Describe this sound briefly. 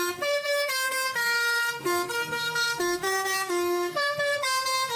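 Tour bus 'basuri' telolet horn playing a loud tune: a quick run of changing notes over a steady held tone.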